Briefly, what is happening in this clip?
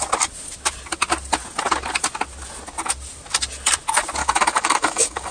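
Screwdriver backing small screws out of a Dyson DC33's plastic motor housing: irregular small clicks, ticks and scrapes of metal on plastic as the screws turn and the parts are handled.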